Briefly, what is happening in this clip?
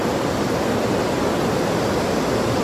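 Steady rushing of a swollen river in flood.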